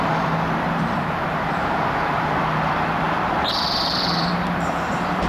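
Steady distant traffic noise with a low hum underneath, and one short, buzzy trill from a songbird about three and a half seconds in.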